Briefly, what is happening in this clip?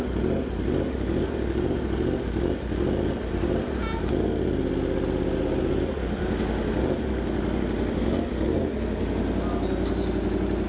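A 2021 Yamaha R1's crossplane inline-four, fitted with an Austin Racing aftermarket muffler, running loudly at low speed.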